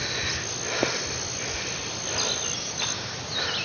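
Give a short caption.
Countryside ambience of crickets and birds: a thin, steady high insect trill with short bird chirps and whistles scattered through, over a soft background hiss.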